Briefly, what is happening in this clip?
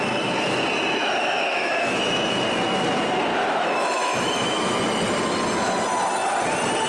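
Large crowd of basketball supporters chanting loudly in an indoor arena.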